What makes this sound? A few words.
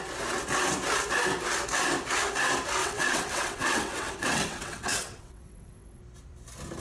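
hand saw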